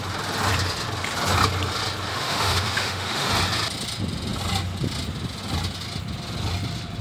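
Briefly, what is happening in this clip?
Ashok Leyland 2214 cargo truck's diesel engine idling steadily.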